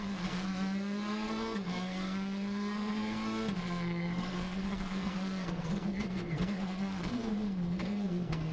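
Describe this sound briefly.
Citroën DS 3 R5 rally car's turbocharged 1.6-litre four-cylinder engine at full throttle, heard loud inside the cabin.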